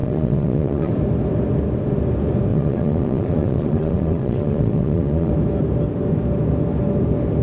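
Steady cabin drone of an Embraer E190 jet's GE CF34-10E turbofan engines at low taxi power, with a constant whine held over a deep rumble, as the airliner taxis and lines up on the runway.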